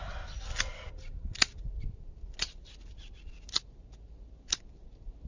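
Hand pruning shears snipping rose branches: a sharp snip about once a second, five in all, with leaves rustling near the start.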